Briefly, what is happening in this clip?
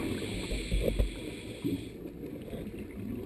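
Scuba regulator breathing heard underwater.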